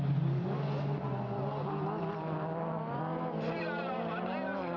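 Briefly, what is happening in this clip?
Autocross racing cars on a dirt track, their engines revving up and down over and over as they accelerate and back off through the bends.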